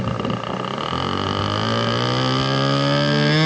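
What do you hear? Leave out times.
Small two-stroke glow-fuel model aircraft engine (46-55 size, 10cc) in an RC Tucano, running steadily.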